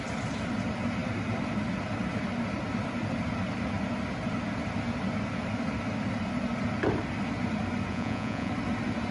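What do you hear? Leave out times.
Steady fan-like hum over a pan of vegetables and chicken liver simmering in broth on an electric stove.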